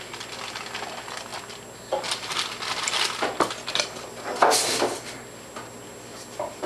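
Kitchen knife cutting raw chicken breast on a plastic cutting board: a quiet start, then scattered taps and short scrapes of the blade against the board from about a third of the way in.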